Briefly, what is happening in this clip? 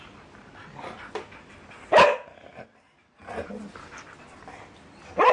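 A dog barking in short play barks.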